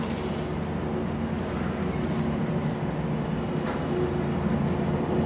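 Diesel train engine idling steadily out of view, a low hum with a few held pitches. Two short high chirps come about one and a half and three and a half seconds in.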